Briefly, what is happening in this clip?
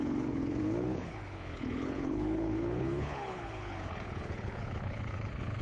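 Off-road dirt bike engine revving in repeated bursts of throttle.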